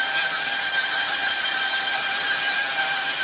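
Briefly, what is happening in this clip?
Electric rotary polisher running steadily with a whine as its foam pad buffs sanded plexiglass to a clear finish.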